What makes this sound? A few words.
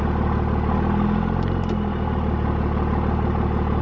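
truck engine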